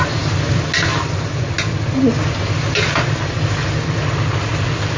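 Bok choy being stirred in a nonstick wok with a wooden spatula, the shallow cooking liquid sizzling steadily. The spatula knocks sharply against the pan about a second in, just before two seconds, and twice close together around three seconds. A steady low hum runs underneath.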